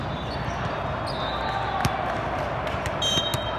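Indoor volleyball tournament hall ambience: a steady din of many voices and play across the courts, with sharp ball smacks and bounces, the loudest a little past one and a half seconds in, and a short high-pitched squeal about three seconds in.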